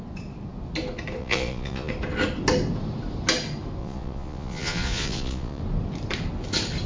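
AA batteries being pressed into the battery holder on the inside of a steel drawer safe's door: a string of small plastic and metal clicks and taps, the sharpest about three and a half seconds in.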